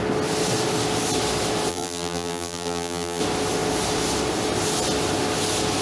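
Chalkboard duster wiping chalk off a blackboard in quick back-and-forth strokes, a soft, steady scrubbing hiss, with a faint steady hum underneath.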